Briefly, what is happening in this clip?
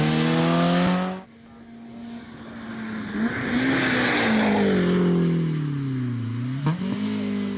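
BMW E30 rally car accelerating hard.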